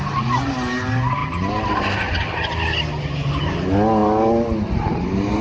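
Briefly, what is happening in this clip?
Lexus IS200's straight-six engine revving up and down repeatedly while the car drifts, with tyres skidding.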